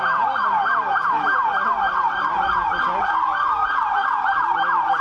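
Police car siren in fast yelp mode, about four falling sweeps a second. A slower rising wail cuts through it about halfway.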